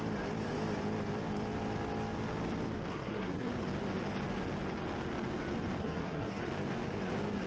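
GM 604 crate V8 engine of a dirt Late Model race car, heard from the in-car camera, running at a steady load with small wavers in pitch.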